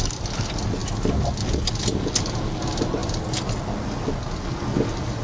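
Patrol car's road noise as it rolls slowly along the interstate shoulder and slows to a stop: a loud, steady low rumble of tyres and engine with scattered ticks and knocks.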